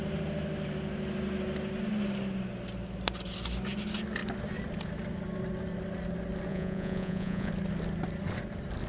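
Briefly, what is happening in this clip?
A 4x4's engine heard from inside the cab while driving a rough dirt road. Its pitch drops and climbs again several times as the throttle comes off and back on, with scattered clicks and rattles from the cab over the bumps.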